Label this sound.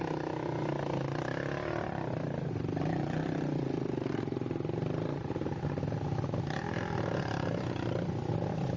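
motorcycle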